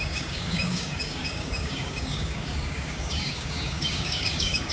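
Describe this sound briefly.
Drongo calling.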